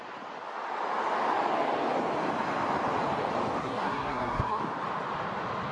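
Boeing 757-200 freighter's twin jet engines at takeoff power as it begins its takeoff roll: a steady jet roar that grows louder about half a second in and then holds.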